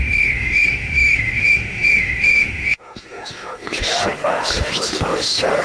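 A cricket chirping at night: a steady high trill pulsing about twice a second, which cuts off suddenly about two and a half seconds in. Faint whispering follows near the end.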